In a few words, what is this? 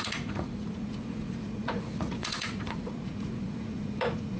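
ratchet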